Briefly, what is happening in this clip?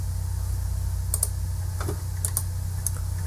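A steady low hum with about a dozen small sharp clicks scattered irregularly through it.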